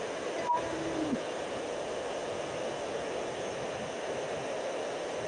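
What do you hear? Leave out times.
Steady faint room hum.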